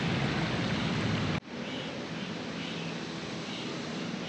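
Steady rush of flowing river water with wind buffeting the microphone, loud with a low rumble at first, then dropping abruptly about one and a half seconds in to a quieter, even rush of water.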